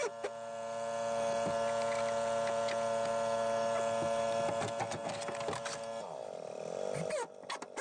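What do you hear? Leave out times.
Air-powered oscillating glass cutter running with a steady whine as it cuts the glue holding a truck's back window.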